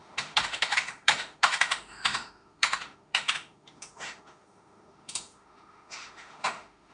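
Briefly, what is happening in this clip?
Typing on a computer keyboard.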